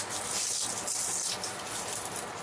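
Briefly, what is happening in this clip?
Dry, papery garlic skin crackling and rustling as a clove is peeled by hand.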